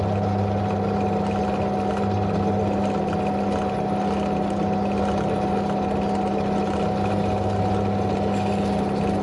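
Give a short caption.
Bench pillar drill motor running steadily with an exhaust valve spinning in its chuck, while a knife blade scrapes carbon off the valve head. The drill's hum holds a constant pitch throughout.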